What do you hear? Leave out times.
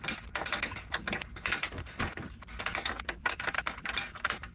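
Hand ratchet clicking in quick irregular runs as it backs out the bolt that holds the horn bracket.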